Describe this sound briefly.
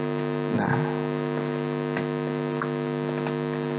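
Steady electrical hum with many overtones picked up by the recording chain, with a few faint clicks.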